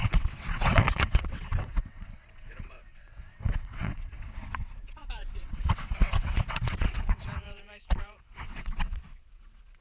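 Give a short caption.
Water splashing and sloshing around an action camera dipped into the lake beside the boat.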